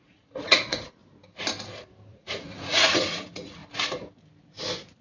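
Hand scooping cooked rice out of a steel pot and serving it onto a steel plate: about five short scraping, rustling sounds, the longest about three seconds in.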